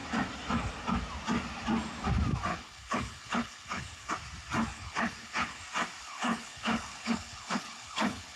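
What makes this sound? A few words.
steam locomotive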